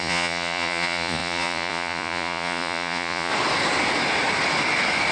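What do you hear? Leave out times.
Jet engines of a Vueling Airbus A320-family airliner running at taxi power.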